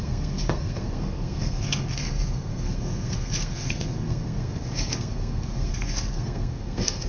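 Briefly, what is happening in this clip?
Scattered plastic clicks and taps at irregular intervals, about ten of them, from handling an action camera in its clear waterproof housing while trying to open the case, over a steady low hum.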